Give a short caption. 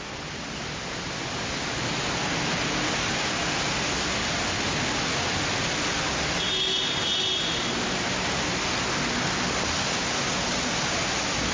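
Steady rushing noise of floodwater running down a street.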